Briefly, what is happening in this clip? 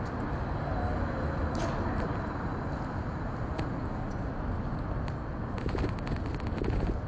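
City street ambience.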